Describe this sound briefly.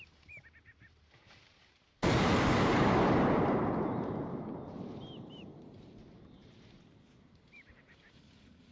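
A single close rifle shot, so loud it overloads the recording.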